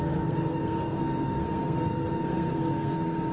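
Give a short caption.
Airbus A320-214's CFM56 jet engines running at idle thrust while taxiing, heard from inside the cabin: a steady rumble with two held tones, one low and one higher.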